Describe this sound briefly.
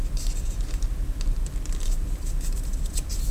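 Small clicks and rustles as a leather hanger strap is handled and fitted back onto a knife sheath, over a steady low hum.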